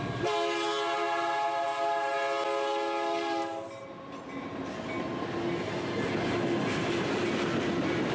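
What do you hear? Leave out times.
CN diesel locomotive's chord horn.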